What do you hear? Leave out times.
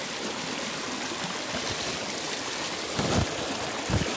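Shallow stream running and splashing over rocks, growing steadily louder.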